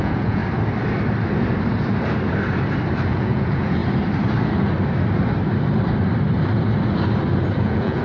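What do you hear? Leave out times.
Loaded container wagons of a freight train rolling past close by: a steady rumble of steel wheels on the rails, with occasional faint clicks.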